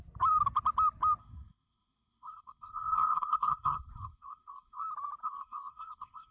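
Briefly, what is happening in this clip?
Zebra doves (perkutut) cooing: a dozen or so phrases of quick, rhythmic staccato notes, separated by short pauses. A low rumble sits under a few of the loudest phrases.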